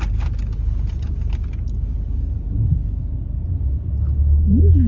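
Steady low rumble of a car interior, with light clicks and rustling in the first two seconds and a short hummed voice, rising then falling, near the end.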